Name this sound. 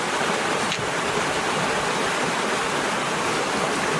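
stream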